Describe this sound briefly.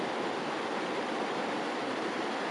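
River water rushing steadily over a shallow riffle.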